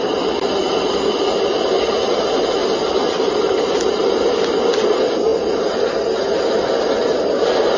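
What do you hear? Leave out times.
Gas forge burner running with a loud, steady rushing of flame while a 440C stainless steel knife blade heats inside it for hardening.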